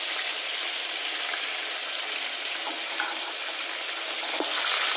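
Mint, coriander and curry leaves frying in hot oil in a kadai: a steady sizzle, stirred with a perforated metal spatula. The sizzle gets a little louder near the end, with one click of the spatula about four and a half seconds in.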